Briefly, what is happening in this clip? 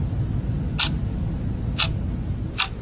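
A clock ticking steadily and evenly over a low, steady hum.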